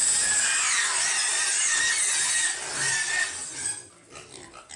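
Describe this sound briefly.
Piglets squealing loudly and continuously as they crowd and jostle over starter-feed pellets.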